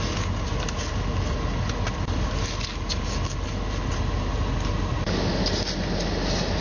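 Steady rushing and humming of a car running with the occupant inside the cabin, with scattered small clicks over it and a louder rush near the end.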